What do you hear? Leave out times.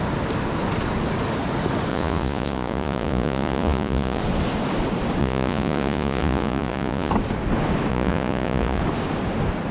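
Whitewater rapids at high flow, a steady, loud rush of churning water heard close from a kayak on the water.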